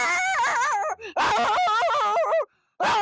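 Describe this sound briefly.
A boy imitating a dog with his voice: a run of long, wavering, howl-like calls with short breaks between them.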